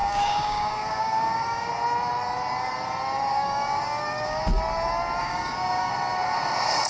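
Boat's outboard motor running and slowly rising in pitch as the boat speeds up, with a single thump about four and a half seconds in.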